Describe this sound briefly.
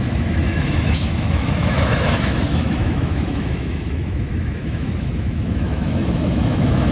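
Union Pacific double-stack intermodal freight train rolling past: a loud, steady rumble of steel wheels on rail that swells and eases as the well cars go by, with a few brief high wheel squeals.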